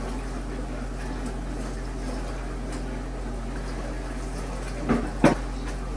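Steady low hum with faint handling noise as grease is worked by hand around a washing machine drum's spider shaft, then two sharp knocks about four and a half seconds in, the second louder.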